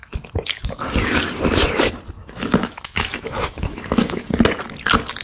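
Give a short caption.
Close-miked biting and chewing of a barbecue-glazed chicken drumstick: wet mouth sounds, with meat tearing and crunching.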